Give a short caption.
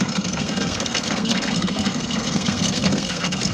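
Anchor chain running out from the bow windlass over the bow roller as the anchor is let go.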